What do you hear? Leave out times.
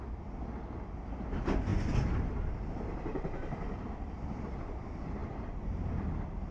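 Container freight train's wagons rolling past at speed.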